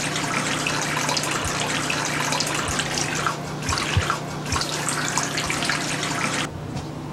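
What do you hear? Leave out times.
Kitchen tap running into a stainless steel sink, with uneven splashing as hands work under the stream.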